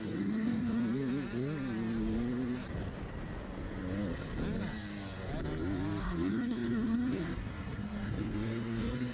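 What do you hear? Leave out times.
KTM dirt bike engine under hard riding, revving up and dropping back again and again as it accelerates and shifts gear.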